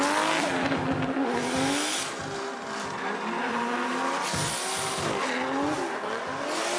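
Drift car's engine revving hard, its pitch rising and falling again and again as the throttle is worked, while the rear tyres squeal in a sustained slide.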